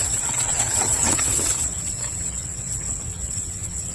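Swamp ambience: a steady high-pitched insect drone over a low rumble, with a few faint clicks.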